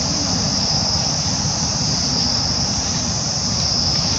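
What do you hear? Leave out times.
Steady, unbroken high-pitched insect chorus, with a low steady rumble underneath.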